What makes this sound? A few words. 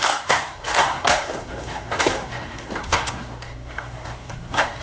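toy gun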